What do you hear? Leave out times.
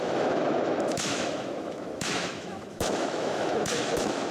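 Aerial fireworks display: shells launching and bursting in a rapid, continuous string of bangs and crackles.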